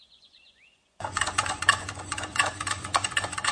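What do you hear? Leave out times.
Kitchen utensils clattering: long runs of rapid clinking and scraping, broken by two quiet stretches in which birds chirp.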